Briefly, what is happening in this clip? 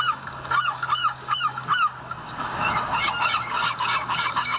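A flock of geese honking and gabbling continuously over the low hum of the model boat's motor.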